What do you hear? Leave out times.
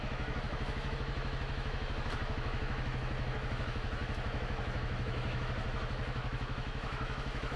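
Dual-sport motorcycle engine running steadily, an even rapid pulse with no revving.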